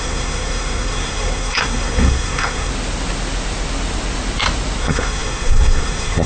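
Computer mouse clicks and keyboard key presses: a handful of separate sharp clicks spread over several seconds, with a few soft low thumps between them.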